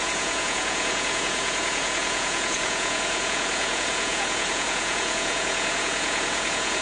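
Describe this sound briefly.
Band sawmill running steadily between cuts: a constant machine drone with a few steady tones, unchanging in pitch and level.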